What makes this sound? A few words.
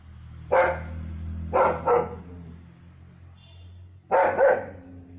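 dog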